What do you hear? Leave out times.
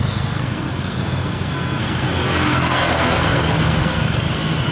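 Road traffic passing: a steady low engine hum.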